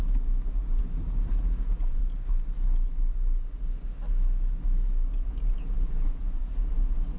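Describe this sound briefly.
Steady low rumble of a bicycle ride picked up by a handlebar-mounted action camera: wind buffeting the unprotected microphone and the tyres rolling over a concrete path, with a faint click or two.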